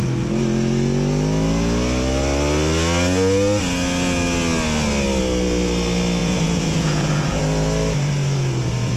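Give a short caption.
Yamaha YZF-R1's crossplane inline-four engine, heard from a camera mounted on the bike, pulling up through the revs, dropping sharply at the gear changes, and falling away as it slows for corners.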